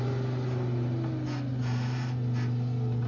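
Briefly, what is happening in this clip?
Tractor engine running steadily while pulling a hay baler, its pitch wavering slightly with the load.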